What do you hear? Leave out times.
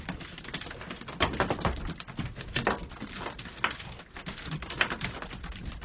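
Freshly caught mackerel flapping and thudding against the deck of a small boat.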